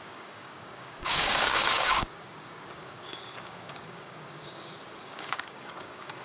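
Airsoft electric rifle (AEG), fitted with a new piston meant to take an M200 spring, firing a loud full-auto burst of about a second with its gearbox buzzing. Faint bird chirps run through the background, and a single sharp click comes about five and a half seconds in.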